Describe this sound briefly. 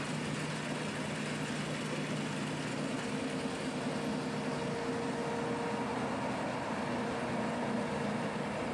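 Bizon Rekord Z058 combine harvester running steadily: diesel engine and threshing machinery with a low hum over a dense mechanical noise.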